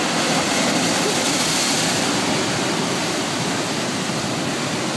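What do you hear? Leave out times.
Heavy Atlantic surf breaking and washing over rocks, a continuous churning rush with wind buffeting the microphone.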